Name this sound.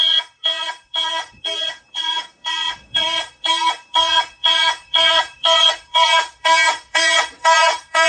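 fire alarm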